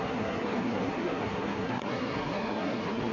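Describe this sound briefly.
MTR M-Train electric multiple unit running, with a continuous rumble of wheels and motors.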